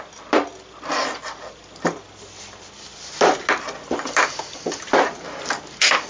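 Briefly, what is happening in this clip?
Metal clicks and clatter of a hand-operated battery-cable lug crimper being adjusted to a tighter setting and squeezed onto a cable lug.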